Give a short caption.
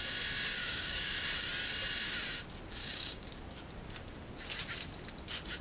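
LEGO Mindstorms NXT servo motors driving a Rubik's cube solver robot as it turns the cube.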